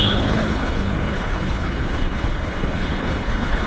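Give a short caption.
Motorcycle ridden slowly through city traffic: its engine runs with a steady rush of road and wind noise.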